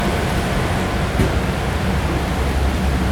Xingzhu St., East Dist., Hsinchu City - Train traveling through
Traffic sound, Train traveling through, Construction sound
Zoom H2n MS+XY